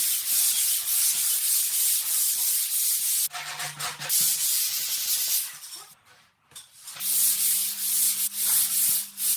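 Hand-sanding a surfboard's glassed fibreglass-and-resin surface with sandpaper on a pad, in repeated back-and-forth rasping strokes. The strokes pause briefly midway, and the sound turns duller near the end.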